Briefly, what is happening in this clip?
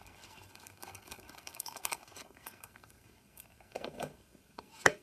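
Small hard-plastic cases being handled: scattered sharp clicks and taps of plastic, with short rustling and rattling as sequin shapes are shaken out of them.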